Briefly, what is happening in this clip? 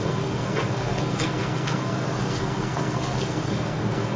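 Steady low hum of kitchen machinery with scattered clinks, clicks and knocks of utensils and dishes being handled.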